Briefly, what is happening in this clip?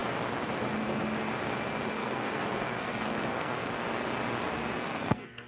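CB radio receiver hissing with steady band static on channel 6 (27.025 MHz), squelch open between transmissions, with faint steady whistling tones coming and going under the hiss.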